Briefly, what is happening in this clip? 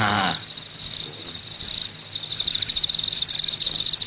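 Crickets chirping in a steady, fast-pulsing trill.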